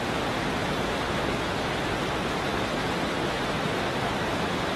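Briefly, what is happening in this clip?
Fast white-water rapids rushing steadily, an even, unbroken wash of water with no changes in level.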